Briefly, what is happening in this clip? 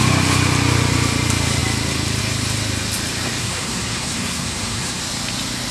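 A steady low engine hum.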